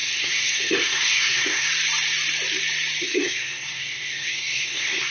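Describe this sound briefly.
Spiced vegetables and green peas sizzling in oil in a nonstick pan as they are sautéed, a steady hiss. A wooden spatula stirs them, giving scattered soft knocks and scrapes against the pan.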